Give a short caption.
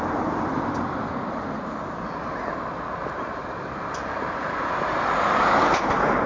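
Road traffic and bus engines.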